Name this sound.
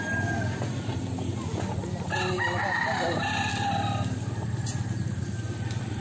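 rooster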